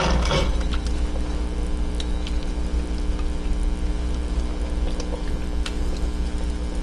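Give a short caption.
Chili being ladled from an enamelled Dutch oven into a bowl: soft scrapes and clicks of a silicone ladle against the pot and bowl.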